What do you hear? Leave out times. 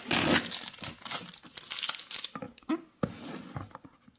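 Yellow adhesive tape being peeled and torn off a cardboard box, with irregular crinkling and ripping.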